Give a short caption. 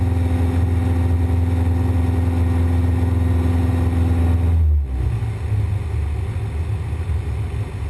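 Cessna 172's piston engine and propeller droning steadily, heard inside the cabin.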